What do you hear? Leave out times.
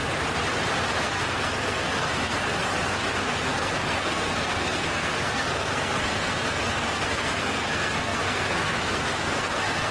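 Steady rushing airflow noise inside an airliner cockpit at cruise, with a faint steady low hum underneath.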